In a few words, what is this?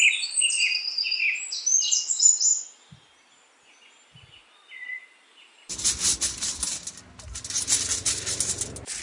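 birds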